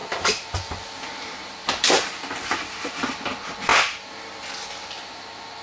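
Scattered light knocks and clicks, two sharper ones about two and three and a half seconds in, then quiet room tone.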